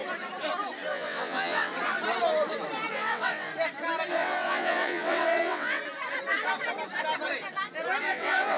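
Speech: a man talks loudly to a crowd, with other voices chattering over and around him.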